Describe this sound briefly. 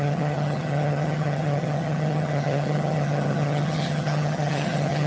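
Steady low hum of a running machine, unchanging throughout, with a higher whine above it and a few faint ticks.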